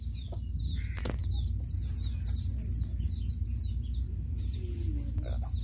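Domestic chickens calling: chicks give many short, high, falling peeps over and over, and a few lower hen clucks come in the second half, all over a steady low rumble.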